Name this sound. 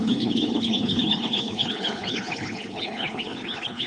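birds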